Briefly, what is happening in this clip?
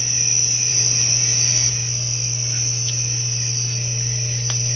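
A chorus of crickets chirping in a steady, unbroken high trill, over a steady low hum.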